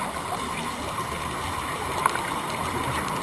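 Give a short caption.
Underwater ambience heard through a camera housing.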